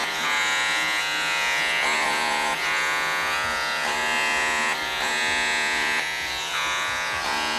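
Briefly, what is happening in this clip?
Battery-powered blackhead pore vacuum running with a steady electric buzz.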